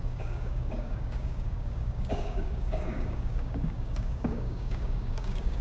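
Footsteps, scattered knocks and rustling as a robed children's choir starts stepping down off the chancel risers, with a few faint murmurs, over a steady low hum in the sanctuary.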